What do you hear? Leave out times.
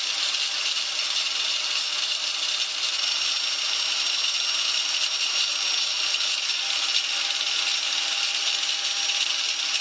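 Electric grinder running with the broken end of a steel clock mainspring held against its wheel, grinding the spring end: a steady motor whine under a hissing grind.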